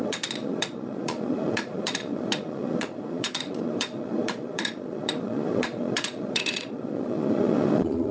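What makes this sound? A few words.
blacksmith hammer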